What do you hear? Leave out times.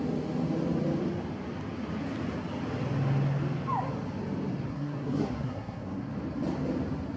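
Continuous low rumble of motor-vehicle engine and traffic noise, swelling and easing slightly; no chewing stands out above it.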